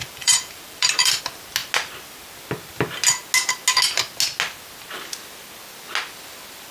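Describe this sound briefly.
Irregular sharp metallic clicks and clinks of a homemade bolt-and-washer bearing press being turned and handled, as a 6805 bearing is pressed into a plastic bottom-bracket shell.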